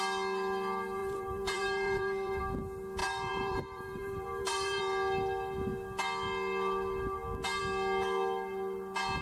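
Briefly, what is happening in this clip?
Church bells of a five-bell ring tuned G3–A3–B3–C4–D4, swung electrically in the Veronese style and ringing together in a full peal.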